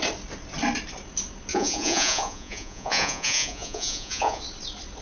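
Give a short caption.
Washing up at a kitchen sink: pots, bowls and utensils knocking and clattering.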